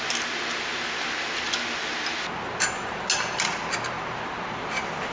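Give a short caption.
Scattered light metallic clicks and taps of a steel square block being set against the lathe chuck and the ER32 collet nut.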